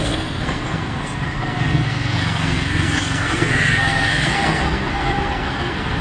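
Street traffic: motor vehicles running and passing, with a low engine hum coming in about one and a half seconds in.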